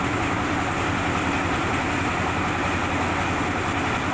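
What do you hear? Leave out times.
Vehicle-mounted rice mill running steadily, its engine driving the milling machinery while milled rice flows out of the chute.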